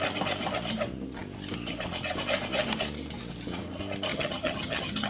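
Wire whisk beating thick cornmeal porridge in an aluminium saucepan: a fast, continuous run of clicks and scrapes as the wires strike the pan.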